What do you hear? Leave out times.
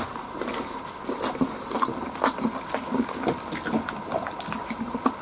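A person chewing and eating fried chicken back pieces by hand: soft mouth clicks, smacking and small crunches, with a few sharper snaps of the meat and bones being pulled apart.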